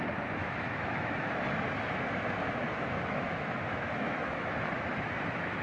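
Steady rushing noise of fast-flowing floodwater: a river in spate, spreading over its banks.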